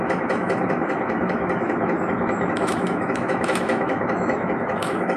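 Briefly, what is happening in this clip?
Windmill puzzle cube being turned by hand.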